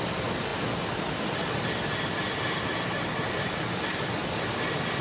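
6FT-PD1 combined maize grits milling machine running, a steady, even rushing noise, as corn grits pour from its outlet chute into a bowl.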